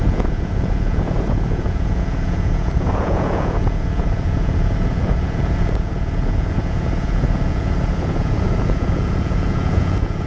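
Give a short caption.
Motorcycle engine running at a steady cruise, its pitch drifting a little with throttle, under heavy wind rumble on the microphone.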